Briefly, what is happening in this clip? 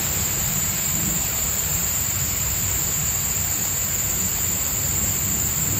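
Steady high-pitched chorus of crickets trilling without a break, over a faint low rumble.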